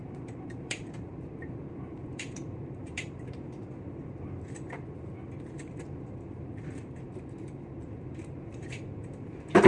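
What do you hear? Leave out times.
Kitchen scissors snipping the shell edges off raw mantis shrimp, as scattered crisp clicks over a steady low hum.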